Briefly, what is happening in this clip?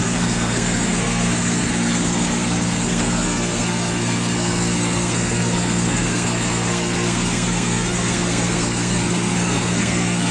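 Light aircraft's engine and propeller droning steadily as heard inside the cabin in flight: a constant low hum over a loud rushing noise.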